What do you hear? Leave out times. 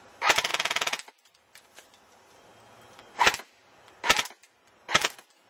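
Airsoft gun firing.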